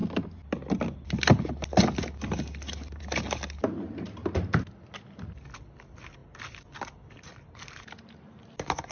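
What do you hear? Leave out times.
Hard plastic food storage containers and lids being handled: a string of sharp clicks, knocks and snaps as containers are set down, lids pressed on and boxes slid into freezer drawers.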